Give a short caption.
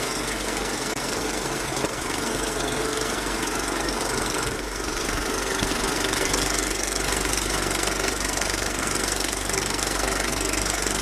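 8 mm film projector running, a steady whirring rattle of the film transport that carries on unbroken.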